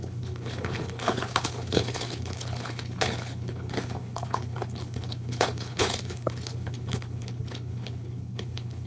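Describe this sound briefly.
Packaging being opened by hand: irregular crinkling, rustling and tearing with scattered sharp clicks, over a steady low hum.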